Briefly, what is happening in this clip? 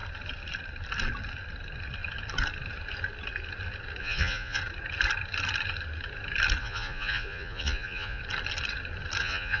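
Bicycle ride sound from a bike-mounted camera: wind rumbling on the microphone over a steady hiss, with frequent small clicks and rattling knocks as the bike goes over bumps.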